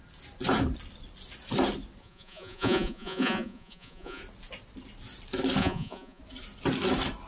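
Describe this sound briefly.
Chef's knife slicing a seared steak on an end-grain wooden cutting board.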